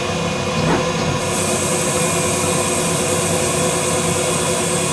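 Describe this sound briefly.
EMCO E-25-TCM CNC turning lathe running a turning cycle: a steady machine hum with several fixed tones from the spinning spindle and the cut.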